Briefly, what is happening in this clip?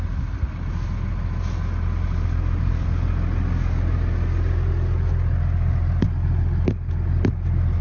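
Tractor engine running steadily with a low hum, slowly growing a little louder.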